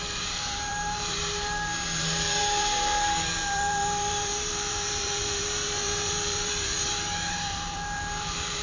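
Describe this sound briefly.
Blade 180 CFX micro RC helicopter in flight, with Lynx main and tail blades: a steady high-pitched whine from its brushless motors over rotor buzz.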